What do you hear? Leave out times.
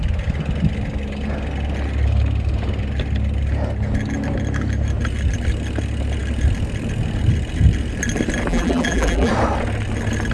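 Mountain bike rolling along a dirt and gravel trail: tyres crunching over the surface, with the bike's chain and parts rattling and clinking over bumps, over a steady low rumble.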